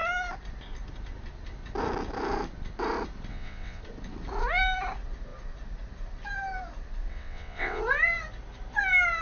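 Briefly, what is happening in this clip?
Domestic cat meowing over and over.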